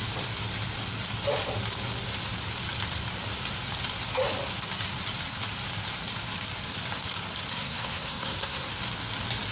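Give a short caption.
Fried rice sizzling in a non-stick wok, a steady hiss.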